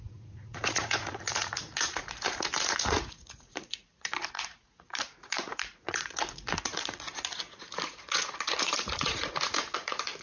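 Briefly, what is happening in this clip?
Plastic condiment packet crinkling and rustling as it is handled and squeezed, its crispy fried bean-curd skin and peanuts shaken out into a bowl.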